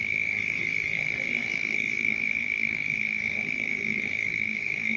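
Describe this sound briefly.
Night chorus of many frogs croaking, overlapping calls repeating without pause, over a steady high-pitched drone.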